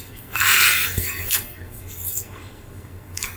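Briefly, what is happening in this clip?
Plush toys being handled and moved about: soft fabric rustling.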